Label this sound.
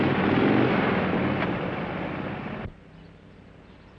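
car engine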